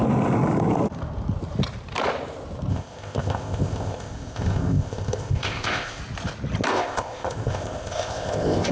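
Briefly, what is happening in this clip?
Skateboard wheels rolling on rough asphalt, with sharp clacks of the tail popping and the board landing between stretches of rolling.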